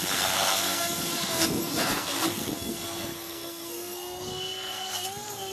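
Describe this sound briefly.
Radio-controlled model helicopter running, its rotor and motor whining as it lifts off the grass and climbs away. The pitch holds steady.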